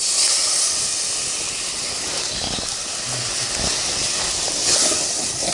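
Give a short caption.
A pot of flour porridge hissing over an open wood fire as it is stirred with a wooden spoon.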